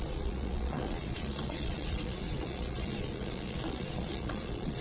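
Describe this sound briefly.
Sliced mushrooms and garlic sizzling steadily in hot olive oil in a wok as they fry golden brown. A wooden spoon stirs them, giving a few light knocks against the pan.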